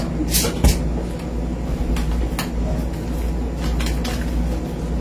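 Scattered light clicks and taps, about seven over five seconds, as an airsoft gas magazine is handled and loaded with 0.20 g BBs.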